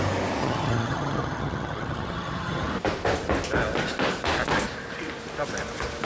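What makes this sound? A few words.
jet aircraft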